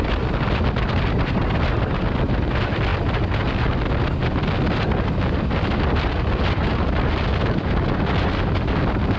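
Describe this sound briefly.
Heavy wind buffeting the microphone over a steady low rumble, without a break.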